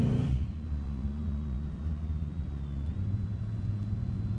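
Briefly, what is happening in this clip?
Corvette Stingray's 468 cubic-inch big-block V8 running under way with a steady low drone.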